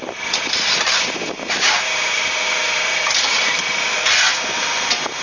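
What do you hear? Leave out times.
Hydraulic paving-block press running with a steady hum from its power unit, overlaid by irregular scrapes and knocks as concrete mix and the feed tray are worked over the mould.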